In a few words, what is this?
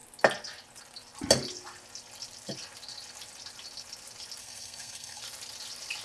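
frying food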